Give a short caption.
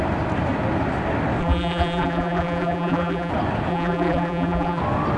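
Steady street traffic noise.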